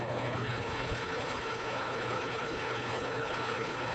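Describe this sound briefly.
Hendey metal lathe starting up.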